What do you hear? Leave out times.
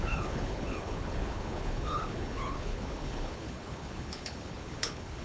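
Steady seaside wind and surf noise.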